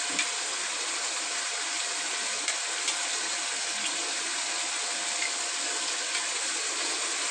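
A steady hiss, with a few light, sharp clicks of eggshells being cracked over a bowl.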